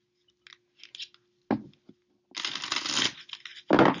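Tarot cards being handled over a faint steady hum: a single knock, then a rasping shuffle of the cards lasting under a second, and a sharp slap at the very end.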